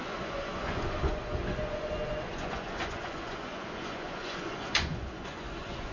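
Steady rumble inside an R160A-2 New York subway car as it runs on the rails, with a few sharp clicks and a louder knock about five seconds in.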